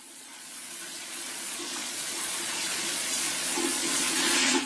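A rushing, water-like noise that fades in and swells steadily for nearly five seconds, with a faint low hum beneath it, then falls away and cuts off just before the end.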